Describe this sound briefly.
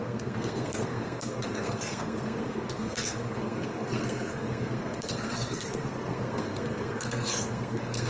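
Peanuts dry-roasting in a steel pan, stirred with a metal spatula: irregular sharp clicks and clinks of the nuts and spatula against the pan.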